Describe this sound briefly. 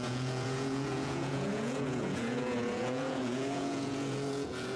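Race pickup truck engine revving hard, its pitch climbing and falling again and again as the throttle is opened and lifted around a dirt track. There is a deep drop in revs near the two-thirds mark before it climbs again.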